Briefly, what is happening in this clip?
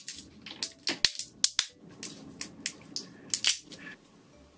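Shell of a large cooked black tiger prawn cracking and crackling as gloved hands pull it apart and peel it.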